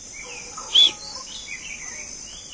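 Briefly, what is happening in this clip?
A steady high-pitched insect drone with many short, repeated bird chirps throughout.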